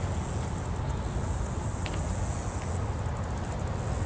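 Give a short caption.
Steady low rumble of a GE B23-7 diesel locomotive approaching in the distance.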